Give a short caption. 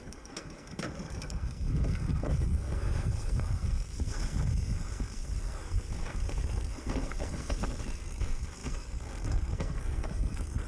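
Mountain bike being ridden over rough ground: tyre noise, with frequent rattles and knocks from the bike, and wind rumbling on the microphone.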